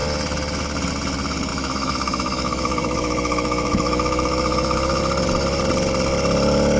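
Small two-stroke motorized-bicycle engine running steadily under way at about 4,700 to 5,000 rpm, its pitch and loudness rising slightly near the end.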